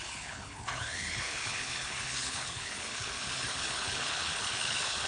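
Corded circular saw running and cutting through a wooden board. About a second in, its motor whine rises in pitch as it spins up, then holds steady through the cut.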